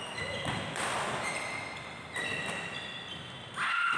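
Badminton play on an indoor court: short knocks of rackets on the shuttlecock and footfalls, and thin high squeaks of sports shoes on the court floor. The loudest sound comes suddenly about three and a half seconds in, as the next rally starts.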